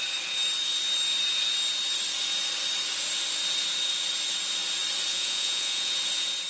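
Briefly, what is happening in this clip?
Electric ducted fan of a model rocket running at steady high speed: a constant high whine over rushing air.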